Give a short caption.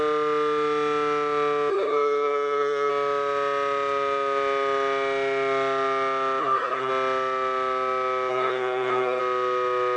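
Federal Signal C5 electromechanical siren sounding a loud, steady wail whose pitch sinks slowly and evenly throughout.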